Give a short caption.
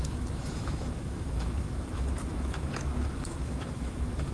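Close-up chewing and biting of crispy KFC fried chicken, with many small, sharp crackles from the breaded coating. Now and then there are softer sounds of the meat being torn apart by hand.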